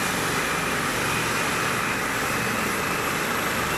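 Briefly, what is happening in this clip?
Twin-engine turbine medevac helicopter running on the ground.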